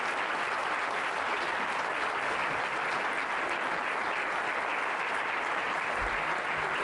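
Congregation applauding steadily, a dense, unbroken round of clapping.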